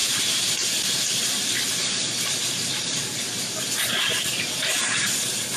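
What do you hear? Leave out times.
Chicken pieces frying in hot oil: a steady sizzle that slowly dies down, with a few short sharper clatters.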